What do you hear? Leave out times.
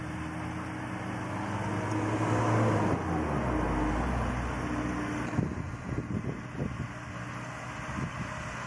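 An engine running steadily at a low, even pitch.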